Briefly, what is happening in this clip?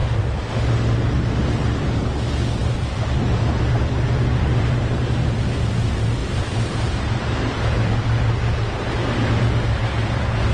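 Wind buffeting the microphone over the steady noise of open sea water around a boat.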